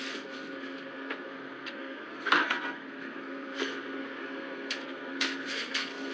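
A steady hum with a handful of sharp knocks and clatters over it, the loudest about two and a half seconds in.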